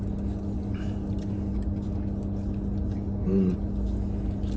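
Steady low hum of a car's cabin while it sits parked, with faint rustling of fast-food wrappers and a short hummed "mm" about three and a half seconds in.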